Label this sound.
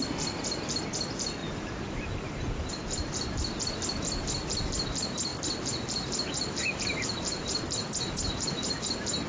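animal call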